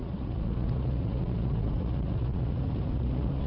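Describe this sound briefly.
John Deere self-propelled forage harvester running under load while chopping maize with its 6-row header: a loud, steady engine drone over the constant rush of the cutterhead and crop flow.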